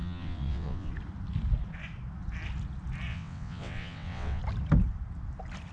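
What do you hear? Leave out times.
Wind rumbling on an action camera's microphone while a canoe is paddled, with short, light splashes of paddle water.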